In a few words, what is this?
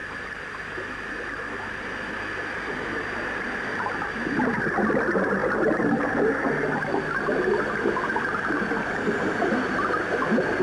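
bubbles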